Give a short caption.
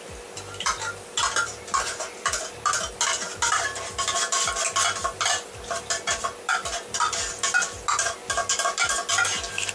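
A spatula stirring and folding cubed pandan gelatin and young coconut in a glass bowl.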